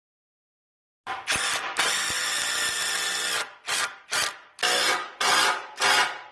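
Cordless power tools fastening ash 2x4 framing. Starting about half a second in, a drill bores a pilot hole in a steady run of about two and a half seconds. An impact driver then drives a screw in five short trigger bursts.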